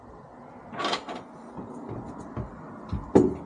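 A few knocks and clunks of tools and metal parts being handled on the metal floor of a pickup truck bed, the sharpest about three and a half seconds in, over low steady background noise.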